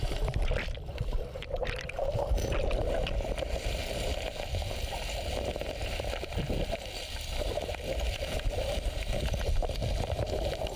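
Loud, continuous rushing and gurgling of river water close to the microphone, full of small splashes; it cuts off suddenly near the end.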